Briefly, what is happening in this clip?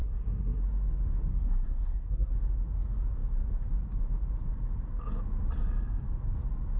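Steady low rumble of a car driving along a highway, with engine and road noise.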